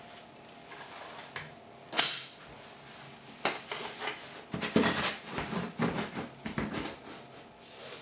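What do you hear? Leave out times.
Metal bread-maker baking pan knocking and clattering as it is lifted out of the machine, set down and handled to turn out the baked loaf. Scattered single knocks.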